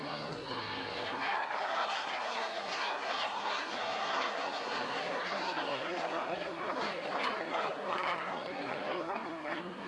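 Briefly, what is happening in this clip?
Grumman F-14 Tomcat jet flying past.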